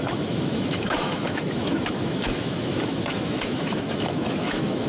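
Sharp knocks and clacks at irregular intervals, the loudest about a second in, over a steady noisy background: cod being split and thrown about on the wooden deck of a cod-fishing schooner.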